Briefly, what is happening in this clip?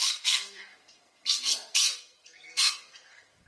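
Rainbow lorikeets screeching.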